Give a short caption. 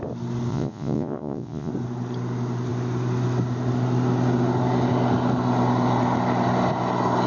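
Floatplane engine and propeller at high power running on the water, a steady drone.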